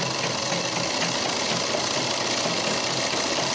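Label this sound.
sewing machine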